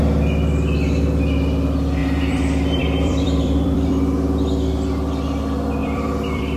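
Small birds chirping in the surrounding trees, short high calls repeated over and over, over a steady low hum.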